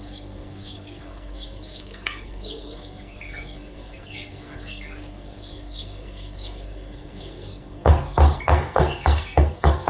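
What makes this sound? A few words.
bird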